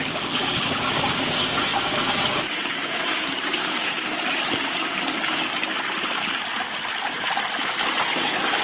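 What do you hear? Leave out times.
Tap water running steadily and splashing into a basin as hands and vegetables are washed under it.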